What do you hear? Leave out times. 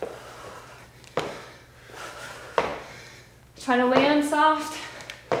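Repeated jump squats.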